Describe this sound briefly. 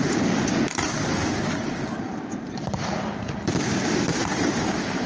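Aerial fireworks display, with shells bursting in sharp bangs over a continuous crackle.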